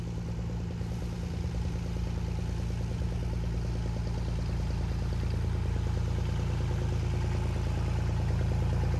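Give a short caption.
Cirrus SR22T's turbocharged six-cylinder engine and three-blade propeller running steadily at taxi power.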